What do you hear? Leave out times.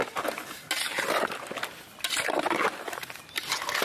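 Raw hilsa fish pieces being mixed by hand with mustard paste and mustard oil in a large metal pot: wet squelching and slapping in irregular bursts, with sharp clicks and scrapes of a metal spoon against the pot.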